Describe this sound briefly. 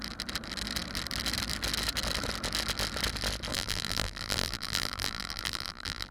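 Loud, steady noise of a mountain bike rolling fast over a gravel road: tyres on gravel and bike rattle mixed with wind buffeting the camera's microphone.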